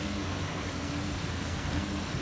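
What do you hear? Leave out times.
Johnston ES351 mechanical street sweeper working, its engine running with a steady hum under a dense, even hiss as the gutter broom brushes gravel and rocks along the curb.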